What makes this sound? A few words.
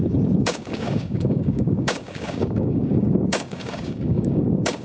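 rifle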